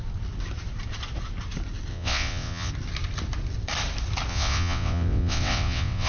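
Airsoft guns firing: two sharp shots about a second and a half apart, followed near the end by a quick scatter of smaller clicks and snaps.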